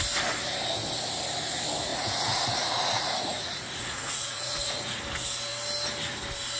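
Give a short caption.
Electrolux canister vacuum cleaner running with a steady motor whine, while its attachment rubs and scrapes over a wooden floor.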